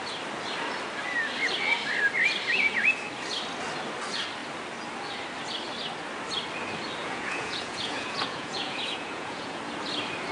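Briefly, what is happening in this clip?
Small birds chirping over steady outdoor background noise.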